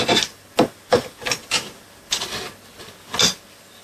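A hand file rasping on the oak fingers of a dovetail jig comb, shaping them to fit: about seven short, irregular strokes, the loudest one near the end.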